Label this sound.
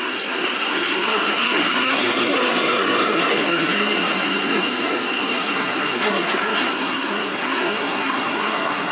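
vehicle engine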